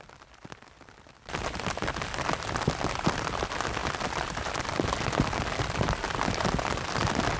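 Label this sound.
rain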